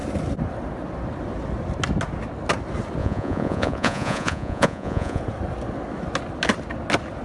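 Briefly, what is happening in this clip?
Skateboard wheels rolling over rough pavement, broken by many sharp clacks as the tail pops and the board lands.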